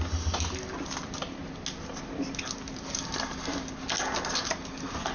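Scattered light clicks and rustles of handling, with a sharper click about four seconds in.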